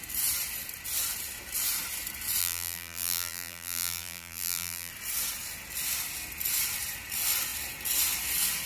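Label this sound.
coffee roaster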